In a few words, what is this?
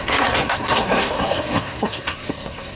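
gear handling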